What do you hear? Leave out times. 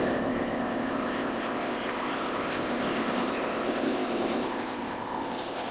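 A field of Ford Crown Victoria stock cars with V8 engines racing on a dirt track.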